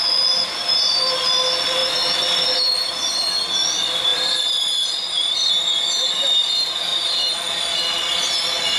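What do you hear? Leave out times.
Passenger train cars rolling past on a curve with steady, high-pitched wheel squeal.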